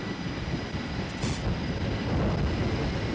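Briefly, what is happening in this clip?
Carrier flight-deck noise: jet engines running nearby, a steady high whine over a continuous rumbling rush.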